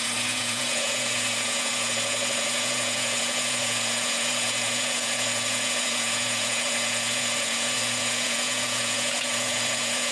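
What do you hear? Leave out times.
Metal lathe running steadily with a home-cast piston blank spinning on a mandrel.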